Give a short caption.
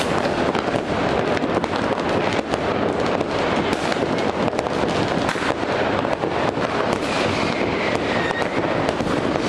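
New Year's Eve fireworks going off all around in a continuous din of bangs and crackling, with a few whistles gliding in pitch.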